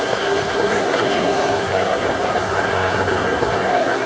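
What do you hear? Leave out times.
G-scale model diesel locomotive running steadily along garden track with a freight train: a steady motor-and-gear whir with faint clicks from the wheels on the rails.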